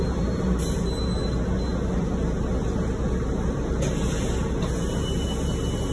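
Cabin noise of a 2005 New Flyer D35LF transit bus under way: the Cummins ISL straight-six diesel running steadily with road and drivetrain noise, a constant low drone.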